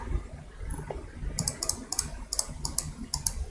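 Computer mouse clicked in a quick run of about ten sharp clicks, starting a little under one and a half seconds in and lasting about two seconds.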